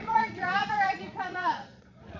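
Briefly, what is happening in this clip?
Land Rover Defender 90's engine labouring and revving as it crawls through a deep rut.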